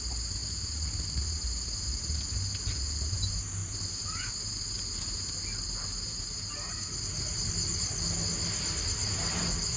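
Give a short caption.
Insects trilling steadily at a high pitch, two overlapping trills with a few brief breaks, over a faint low rumble.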